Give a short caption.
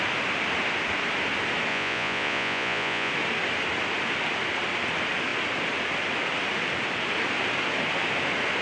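Flood-swollen falls: muddy floodwater rushing over rocks into a high river, a steady loud rush of water with no let-up.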